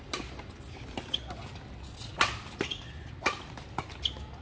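Badminton rackets striking a shuttlecock in a fast rally: a string of sharp smacks, the later ones about every half second, the loudest about halfway through.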